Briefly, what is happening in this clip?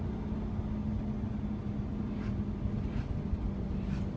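Lamborghini Aventador's V12 engine heard from inside the cabin, cruising steadily under a dense low drone of engine and road noise.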